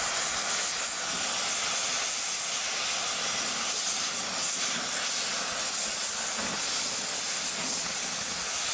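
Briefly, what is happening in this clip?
Oxy-fuel cutting torch burning through a steel rail, a steady loud hiss of the gas jet.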